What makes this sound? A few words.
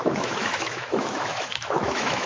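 water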